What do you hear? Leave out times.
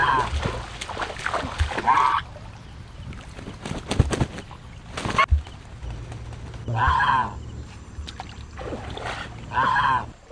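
Domestic goose honking.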